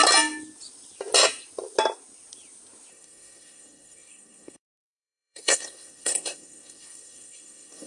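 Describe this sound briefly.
Aluminium cooking pots, lids and enamel and china dishes clinking and clattering as they are handled, in scattered short knocks with quiet gaps between.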